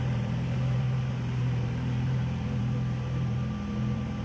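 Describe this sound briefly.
Engine of a road-spraying tanker truck running with a steady low hum, a light hiss above it.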